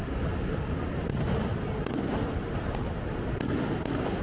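Fireworks bursting over a dense, steady low rumble: sharp cracks about two seconds in and twice more near the end.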